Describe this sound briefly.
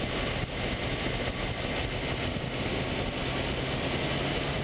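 Microlight trike (motorised hang glider) engine running steadily in flight, under heavy rushing wind noise.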